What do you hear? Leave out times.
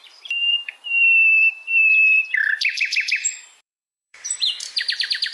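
A sikatan londo songbird singing in varied phrases, each a fast run of repeated chirps or trills.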